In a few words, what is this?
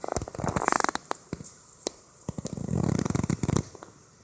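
leaf litter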